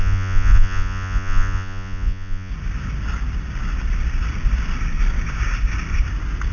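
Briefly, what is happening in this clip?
Wind buffeting a helmet-mounted GoPro Hero 2 as it rides downhill, a low rumble under a steady hiss of snow scraping beneath the rider's edges.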